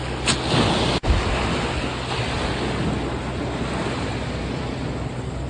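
Sea surf washing on the beach, an even rushing noise with wind buffeting the microphone; the sound briefly drops out about a second in.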